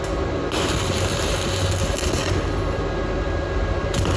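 Stick-welding arc on steel box tube. It strikes with a sharp pop under a second in and crackles and hisses until about two and a half seconds, then strikes again just past four seconds: an unsteady, stop-start arc typical of a beginner welder.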